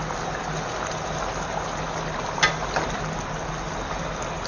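Goat liver pieces bubbling in a masala gravy in a pan, a steady sizzle, with a wooden spatula knocking against the pan twice a little past halfway.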